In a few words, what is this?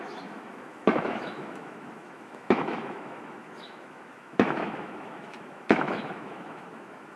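firecracker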